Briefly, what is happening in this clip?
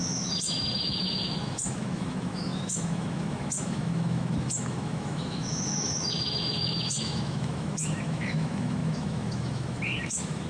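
Birds chirping.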